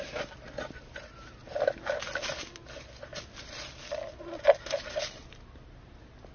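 Hands rustling through dry leaves and soil and handling a small wooden box: irregular scraping and light knocks, the sharpest about four and a half seconds in.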